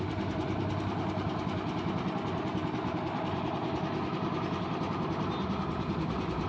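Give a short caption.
Engine of a wheeled concrete mixer-and-hoist machine running steadily under load.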